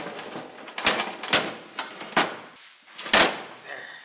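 Metal clunks and scraping as a snowblower's auger housing is worked loose and split away from the engine chassis: five sharp knocks, the loudest about three and a half seconds in.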